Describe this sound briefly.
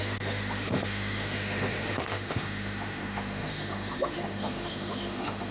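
Steady low hum with about seven sharp taps or clicks.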